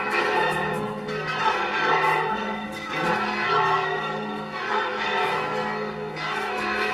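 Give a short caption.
Church bells in a tower ringing a continuous peal, strike after strike overlapping over a steady low hum of the bells' sustained tones.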